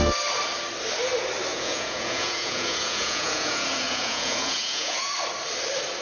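Electric RC drift cars sliding together on a polished concrete floor: a steady hiss of drift tyres scrubbing sideways, with a few brief whines that rise and fall.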